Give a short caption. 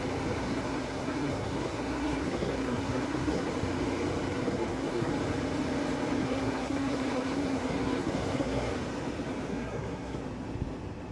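Hydraulic hoist pump running steadily while a telescopic cylinder raises a dump trailer body.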